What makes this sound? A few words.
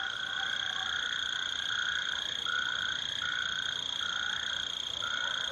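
frogs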